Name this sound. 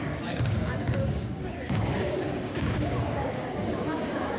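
basketball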